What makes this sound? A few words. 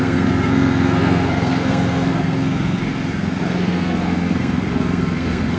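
engine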